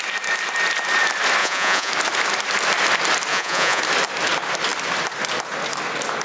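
Crowd applauding, many hands clapping at once, thinning out a little near the end.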